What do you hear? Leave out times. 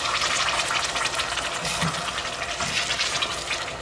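Canned tomato sauce poured into hot oil and chili powder in a steel pot, sizzling and crackling, the sizzle slowly dying down as the sauce is stirred with a spatula.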